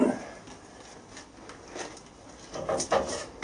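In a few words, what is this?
cardboard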